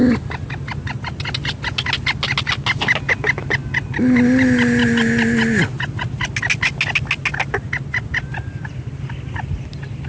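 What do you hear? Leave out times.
Black francolin calling repeatedly: loud, harsh calls made of rapid rattling clicks, several bouts in a row, over a low steady hum.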